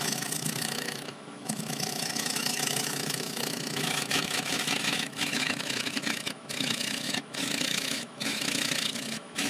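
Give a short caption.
Turning gouge cutting into a large spinning monkey puzzle log on a wood lathe, roughing the blank down.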